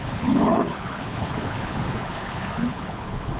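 Small waves breaking and washing up on a sandy beach: a steady rush of surf. A brief background voice comes in about half a second in.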